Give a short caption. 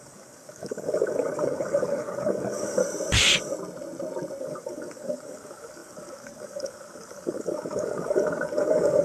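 Scuba diver breathing through a regulator underwater.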